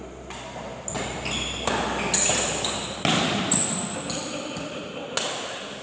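Badminton rackets hitting a shuttlecock in a fast doubles rally: a string of sharp smacks, roughly half a second to a second apart, each ringing on briefly in the hall's echo. The hardest hits come around two and a half and three and a half seconds in, and the rally stops about five and a half seconds in.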